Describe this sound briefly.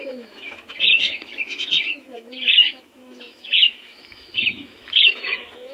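Lovebirds chirping.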